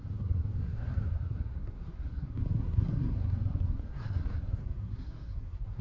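Honda CB500X's parallel-twin engine running at riding speed, its note strengthening and rising slightly about two and a half seconds in, with a few light rattles.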